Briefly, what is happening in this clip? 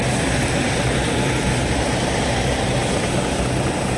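Semi-truck's diesel engine running steadily at low revs as the tractor-trailer is slowly manoeuvred into a loading-ramp bay.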